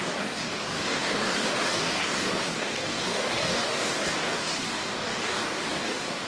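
Water rushing along the hull of a sailing yacht under way at about seven knots, mixed with wind, a steady rush that fades out at the end.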